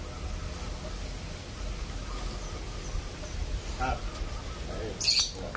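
Outdoor ambience: a steady low wind rumble on the microphone, with faint bird chirps and distant voices. A short, loud hiss comes about five seconds in.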